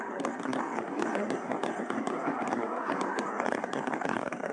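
Aerial fireworks shells bursting in quick succession: a dense, unbroken run of sharp pops and crackles from glittering crackle stars.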